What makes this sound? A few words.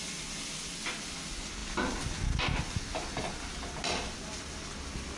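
frying egg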